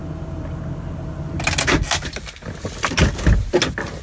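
Ford 6.8-litre Triton V10 idling, heard from inside the cab as a steady low hum. From about one and a half seconds in, a run of clicks, knocks and several heavy thumps of someone moving about in the cab covers the idle.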